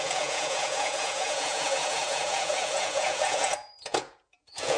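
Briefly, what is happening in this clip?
Cordless drill running a bi-metal hole saw through a thin stainless steel sink deck.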